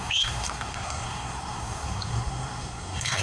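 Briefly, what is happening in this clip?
Water trickling and splashing as ducklings paddle in a shallow pool, with scattered short, high peeps.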